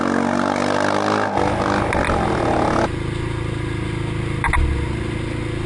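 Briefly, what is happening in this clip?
Arctic Cat 700 ATV engine running hard and revving as it ploughs through deep flood water.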